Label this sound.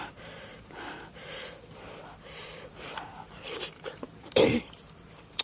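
breathing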